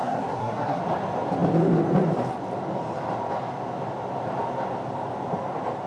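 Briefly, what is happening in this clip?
Onboard running sound of a Kintetsu 9020-series electric train with Mitsubishi IGBT-VVVF drive travelling between stations: a steady rumble of wheels on rail, with a few rail-joint clicks.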